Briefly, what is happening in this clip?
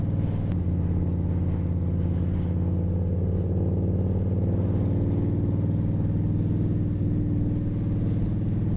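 Indian Scout Bobber Twenty's V-twin engine running steadily under way.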